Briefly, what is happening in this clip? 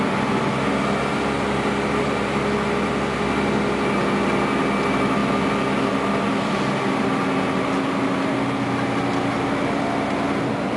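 Scania N94UA articulated bus's diesel engine and drivetrain, heard from inside the bus.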